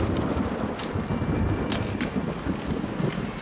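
Rain falling heavily, with a low rumble under it and a few sharp taps on top. It starts suddenly.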